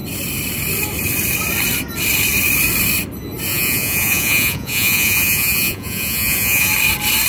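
Sniclo SNT 1/64-scale micro RC car's tiny electric motor and gearbox whining high-pitched in short bursts of throttle, cutting out briefly about once a second. The on-off throttle bursts come from the car needing momentum to get over a small obstacle, since its throttle can't be eased on smoothly.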